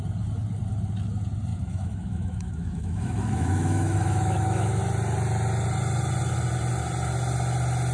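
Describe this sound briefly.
Turbocharged pickup trucks, a Chevrolet S10 and a GMC Syclone, drag racing: engines rumbling at the line.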